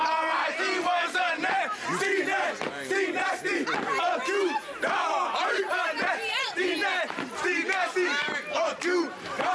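A crowd hollering and shouting together, many loud voices overlapping and rising and falling in pitch.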